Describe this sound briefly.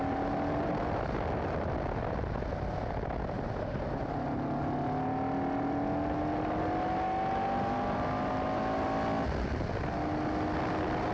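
Alfa Romeo 1490 cc boxer (flat-four) engine of a Le Gallen LLG82 historic racing prototype, heard onboard at racing speed. It revs up through the gears, climbing in pitch and dropping back at each upshift several times over, with a stretch of falling and wavering revs as it slows through corners.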